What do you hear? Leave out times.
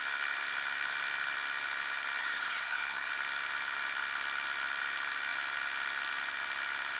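Challenger II ultralight's pusher engine running steadily at a constant power setting in flight, under a steady rush of wind on the wing-mounted camera.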